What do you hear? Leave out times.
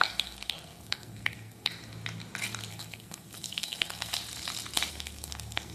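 Tempering in hot oil in a stone pot.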